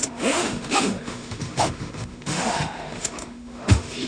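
Several short scraping and rustling handling sounds, like a zip or bag being worked, with a sharp knock about four seconds in and a faint steady hum underneath.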